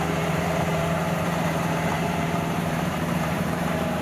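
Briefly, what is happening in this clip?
Kubota DC70 rice combine harvester running steadily as it cuts and threshes rice, its diesel engine giving a constant drone with the rattle of the machinery.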